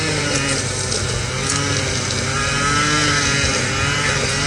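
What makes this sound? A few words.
drill rifle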